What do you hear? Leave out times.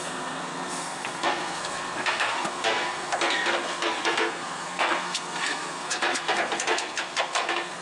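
Hand tools working on the truck's cab shock-absorber mount.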